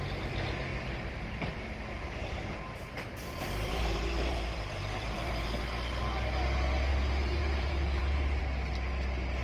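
Heavy diesel dump truck labouring up a steep hairpin climb, its engine rumbling low and growing louder about four seconds in as it comes close. A brief hiss of air sounds about three seconds in.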